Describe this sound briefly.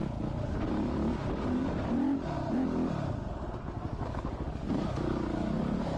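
Yamaha WR250R's single-cylinder four-stroke engine, heard from on board as the bike is ridden off-road. The revs rise and fall again and again as the rider works the throttle.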